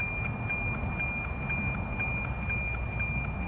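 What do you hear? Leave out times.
NOAA 19 weather satellite's APT image signal, FM-demodulated by an RTL-SDR receiver.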